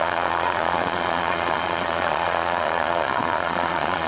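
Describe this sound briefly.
Light helicopter on the ground, engine idling with the rotor turning, a steady unbroken drone while it waits for passengers.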